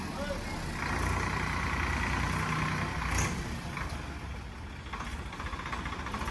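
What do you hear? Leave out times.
Swaraj 855 FE tractor's three-cylinder diesel engine running at low revs as it is driven down steel loading ramps off a trailer.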